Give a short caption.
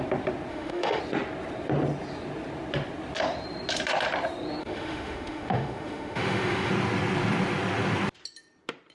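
A scoop and glass container tap and clink against a plastic blender jar, and the lid knocks into place.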